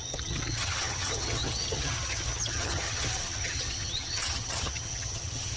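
Outdoor forest ambience: a steady high-pitched insect drone with a few short bird chirps, and a handful of sharp clicks or taps in the middle, over a low rumble.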